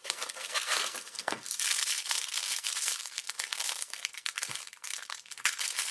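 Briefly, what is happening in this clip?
Hands tearing open a small cardboard blind box and crinkling and ripping the shiny foil wrapper inside, an irregular run of crackles and rustles.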